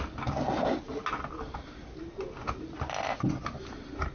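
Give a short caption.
Hard plastic clicks, knocks and scrapes as a toy monster truck's plastic body and chassis are handled, turned over and tapped on a wooden board. The body is lifted off the twin-motor chassis.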